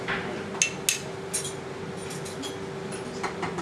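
Metal spoon and utensils clinking against a pot and dishes: a run of sharp, irregular clinks. A steady hum sits under them.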